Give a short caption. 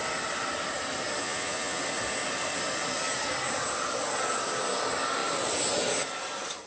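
Handheld hair dryer running on high heat.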